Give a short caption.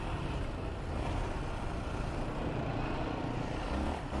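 Yamaha Raptor 700R ATV's single-cylinder engine with aftermarket Monster exhaust, ridden hard on a dirt trail; the engine pitch climbs and drops again and again as the throttle opens and closes through the gears.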